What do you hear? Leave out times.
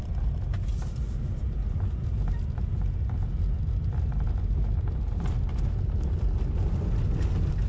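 Mazda RX8's two-rotor rotary engine and tyre noise heard from inside the cabin while driving on a snowy road, a steady low rumble.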